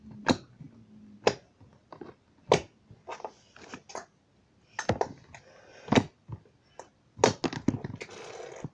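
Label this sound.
slime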